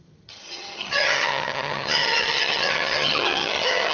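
Pigs squealing continuously, several high cries overlapping, starting about a second in.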